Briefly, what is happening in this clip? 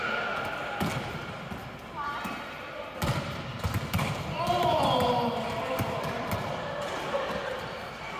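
Volleyballs being struck with hands in passes and sets and bouncing on a hard sports-hall floor: many irregular, overlapping thuds and slaps throughout, with players' voices between them.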